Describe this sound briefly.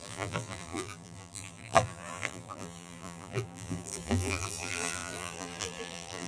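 Plastic rabbit water bottle being handled and hung on a wire hutch: water sloshing and trickling, with a few sharp knocks and clicks against the wood and wire.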